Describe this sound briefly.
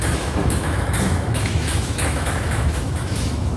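Table tennis balls clicking off bats and tables.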